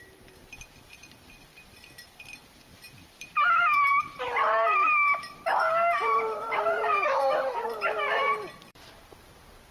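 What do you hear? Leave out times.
Beagles baying on a cottontail rabbit's trail, several dogs' voices overlapping.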